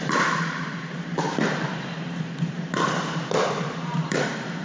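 A pickleball doubles rally: sharp pops of paddles striking the plastic ball, and the ball bouncing on the court, about six hits roughly half a second to a second apart. Each hit echoes briefly in the large hall.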